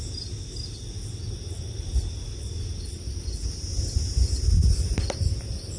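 Steady, evenly pulsing chirring of crickets and other insects in a rural evening. Under it runs a low rumble that swells about four and a half seconds in. Near the end come two faint clicks, then two loud knocks.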